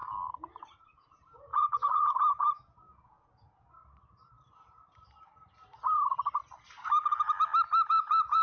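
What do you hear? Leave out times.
Zebra dove (perkutut) singing.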